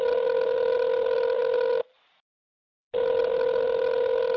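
Telephone ringback tone heard down the line: a steady buzzy tone rings for about two seconds, stops for about a second, then rings again for about two seconds.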